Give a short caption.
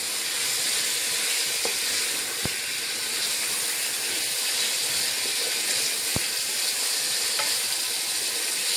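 Raw mutton pieces sizzling as they fry in hot oil with browned onions and garlic, stirred with a wooden spatula.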